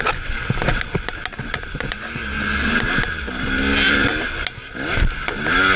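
KTM 300 two-stroke dirt bike engine revving through the gears, its pitch climbing as it accelerates and dropping briefly off the throttle about four and a half seconds in. Repeated sharp knocks sound throughout.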